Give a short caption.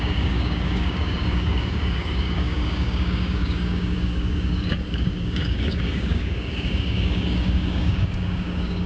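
Diesel-electric locomotive engines rumbling steadily, a low even drone that holds through the whole stretch.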